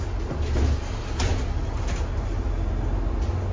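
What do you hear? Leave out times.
Bus heard from on board.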